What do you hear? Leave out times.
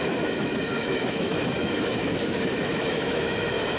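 Freight train horn sounding a long blast as the lead GE ES44AC locomotive approaches.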